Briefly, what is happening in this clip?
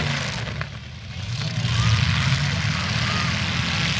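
Several demolition derby cars' engines running and revving at a distance, swelling and easing.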